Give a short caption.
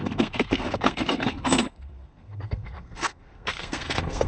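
Metal tools and sockets clinking, rattling and scraping as they are handled, in uneven bursts.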